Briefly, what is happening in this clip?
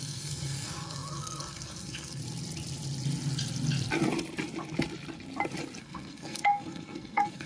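Beef liver curry sizzling and bubbling in an open clay pot, a steady low hiss.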